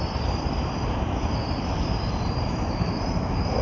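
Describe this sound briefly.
Insects chirping in a steady chorus of evenly repeating pulses, over a low steady background rumble.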